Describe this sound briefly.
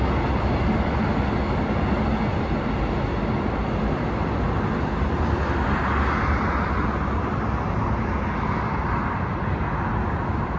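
Train passing along the line, its low rumble mixed with steady road traffic noise.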